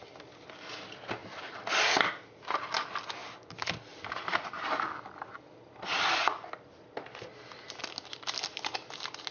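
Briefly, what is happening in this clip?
Hands opening a trading-card box and its foil-wrapped pack: crinkling and tearing of plastic and foil wrapping.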